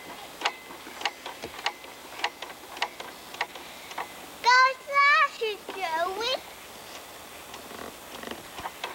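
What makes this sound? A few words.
child laughing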